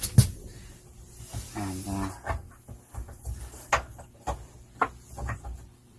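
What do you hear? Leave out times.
Irregular clicks and knocks from the Lagun table mount's clamp lever and push button being worked by hand.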